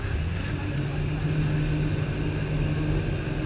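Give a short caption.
Komatsu 350 excavator's diesel engine running steadily, heard inside the cab while the machine digs. A few sharp knocks stand out.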